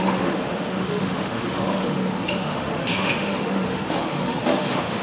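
Tennis racket striking the ball during a rally: a sharp pop right at the start and another about four and a half seconds in, with fainter ball and footstep sounds between, over steady outdoor background noise.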